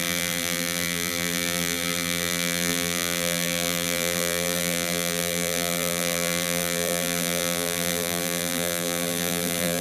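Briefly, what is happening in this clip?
Turning gouge cutting a spinning cherry platter blank on a wood lathe: a steady, rough shearing as shavings fly off, over the running lathe.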